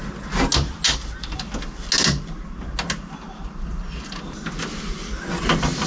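Small hardware and a thin polycarbonate panel being handled as a screw, washer and lock nut are fitted by hand: a handful of separate sharp clicks and taps, the loudest about two seconds in, then a faint rustling near the end.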